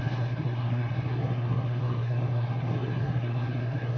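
A steady low hum with an even hiss underneath, from a running motor or appliance.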